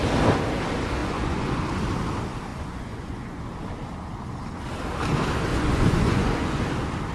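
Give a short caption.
Ocean waves washing against a shore.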